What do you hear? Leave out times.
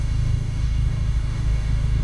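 Car engine idling with a steady low rumble, heard from inside the cabin.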